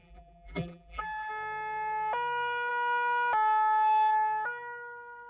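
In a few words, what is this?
siren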